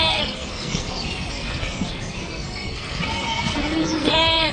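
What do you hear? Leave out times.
A flock of sheep bleating: many overlapping calls over the steady noise of the flock.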